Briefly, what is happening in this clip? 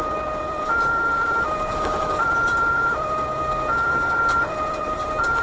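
German two-tone emergency siren (Martinshorn) on a BVG overhead-line tower truck, heard from inside the cab.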